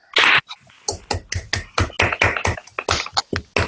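Hand clapping heard over a video-call connection: a steady run of about five sharp claps a second, each cut off short, with one louder burst near the start.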